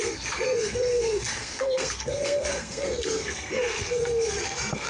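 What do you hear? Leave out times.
An animal calling over and over.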